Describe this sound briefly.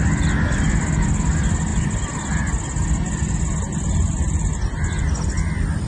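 Wind buffeting the microphone as a steady low rumble, with birds calling across the field.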